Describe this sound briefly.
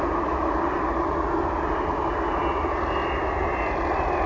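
Boeing 767-300ER airliner's twin jet engines heard as it flares and touches down, growing steadily louder.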